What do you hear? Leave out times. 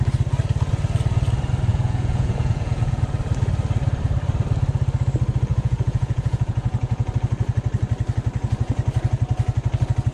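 Motorcycle engine running steadily while the bike is ridden over a rough, rocky dirt track.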